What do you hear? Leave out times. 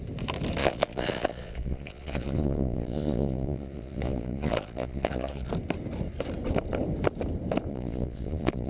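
Wind buffeting a body-worn camera's microphone, mixed with rustling and scattered knocks from footsteps on grass tussocks and rough ground.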